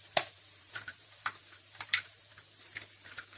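Egg cracked against a metal spoon: two sharp taps about half a second apart, then scattered small ticks.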